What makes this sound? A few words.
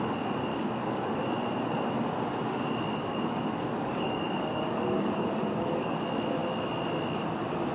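cricket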